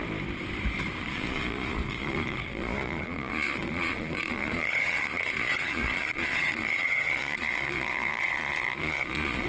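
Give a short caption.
Race quad (ATV) engine running hard, its pitch repeatedly rising and falling with the throttle, with occasional knocks and rattles from the machine over rough ground.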